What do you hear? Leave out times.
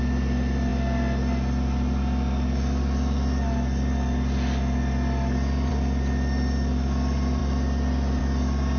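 Kubota BX23S tractor-loader-backhoe's three-cylinder diesel engine running steadily while its backhoe digs out a tree stump.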